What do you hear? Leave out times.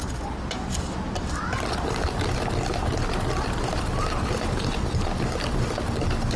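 Wire whisk beating a thin batter in a stainless steel bowl: rapid, continuous clinks of the wires against the metal, with the swish of the liquid.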